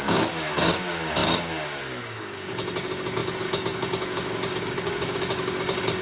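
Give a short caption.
Kawasaki KMX two-stroke dirt bike engine warming up: it idles steadily.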